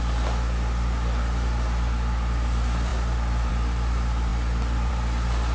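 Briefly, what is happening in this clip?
Steady low hum with a faint even hiss: constant background machine or electrical noise, with no clear sound from the exercise itself.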